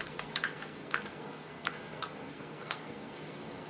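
Metal spoon scraping and tapping inside a small plastic tub while scooping out orange filling: about eight light clicks at irregular spacing.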